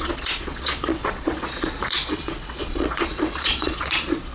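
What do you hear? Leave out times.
Close-miked wet chewing and lip smacks as a person eats tender braised lamb ribs, with the meat torn from the bone by hand. The sound is a run of irregular short smacks.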